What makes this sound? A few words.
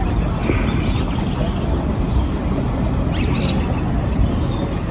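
bird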